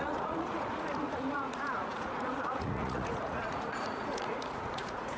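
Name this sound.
crowd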